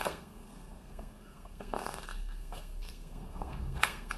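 Handling noise from a plastic sushi mould used to press sticky rice: short scraping, rustling bursts as the mould is pressed, then a couple of sharp plastic clicks near the end as the mould frame is lifted off.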